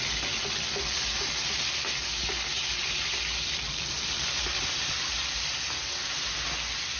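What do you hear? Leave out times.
Pork cubes sizzling as they fry in oil in an aluminium wok, later sautéing with onion, tomato and bell pepper.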